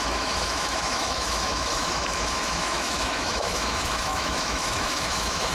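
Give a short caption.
Steady running noise from a truck-mounted crane's engine, with a faint steady whine and low rumble of wind on the microphone.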